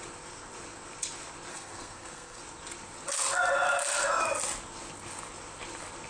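A rooster crowing once, starting about three seconds in and lasting about a second and a half.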